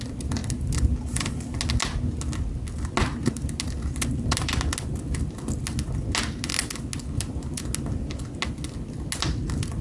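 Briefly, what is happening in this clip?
Wood fire of logs and green conifer boughs crackling in a steel fire ring, with irregular sharp pops, a few much louder, over a faint low rumble.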